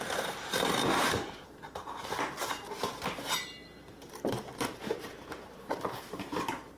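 A large kitchen knife slitting the packing tape along the seam of a cardboard box, with a short cut just after the start and a louder cut lasting about half a second about half a second in. Scattered taps and rustles of cardboard follow as the box flaps are pulled open.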